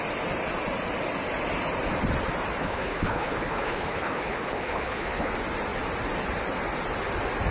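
White water rushing steadily down a shallow rock cascade at a waterfall.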